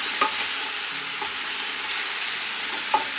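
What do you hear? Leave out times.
Diced beets and potatoes sizzling in hot oil in a stainless steel pot as they are stirred with a wooden spoon, with three sharp knocks of the spoon against the pot.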